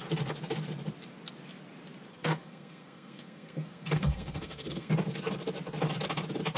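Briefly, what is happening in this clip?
Fast-forwarded scrubbing of an MBK 51 moped's fuel tap with a toothbrush: dense, rapid scratching and clicking.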